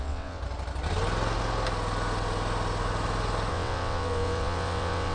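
Boxer mini skid steer's engine running steadily, getting louder about half a second in as the machine lifts the flail mower on its loader arms.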